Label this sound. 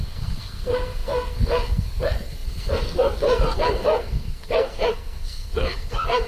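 dog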